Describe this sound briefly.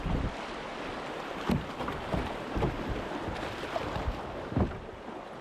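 Rushing whitewater river, heard from a camera mounted on a kayak.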